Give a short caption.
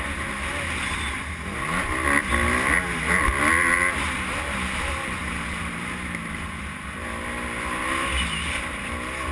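Dirt bike engine revving up and down again and again as the rider accelerates, shifts and backs off around a motocross track, heard from a helmet-mounted camera.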